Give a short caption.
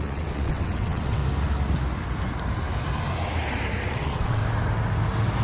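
Heavy diesel engine of earthmoving equipment running steadily.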